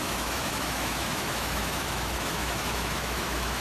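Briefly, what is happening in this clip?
Steady, loud rushing of heavy rain and floodwater running down a street.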